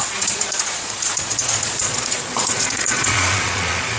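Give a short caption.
Typing on a computer keyboard.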